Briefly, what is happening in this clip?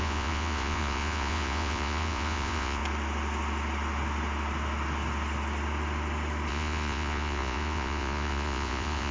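Engine of a rail-mounted overhead-line maintenance vehicle idling steadily, a low even drone.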